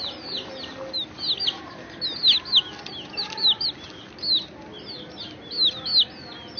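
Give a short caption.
A group of young chicks peeping.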